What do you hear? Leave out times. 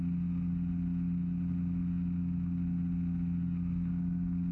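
Weight-shift microlight trike's engine and propeller droning steadily in flight.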